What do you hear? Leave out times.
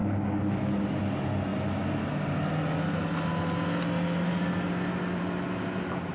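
Propeller drone of a formation of Pilatus PC-7 turboprop trainers in flight, a steady hum of several tones that shift slightly in pitch and slowly fade.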